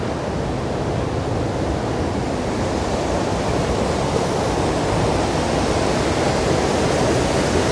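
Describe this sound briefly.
Steady rush of whitewater.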